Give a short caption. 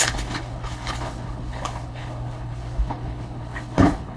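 Paper wrapper torn off a cardboard tube of refrigerated biscuit dough.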